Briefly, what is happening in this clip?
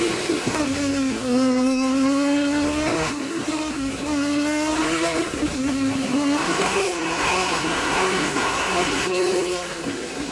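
Suzuki GSX-R750 inline-four motorcycle engine in a crosskart at full racing pace, heard onboard. It runs at high revs, near 12,000 rpm, and its pitch drops sharply on lifts and downshifts and climbs again under acceleration several times.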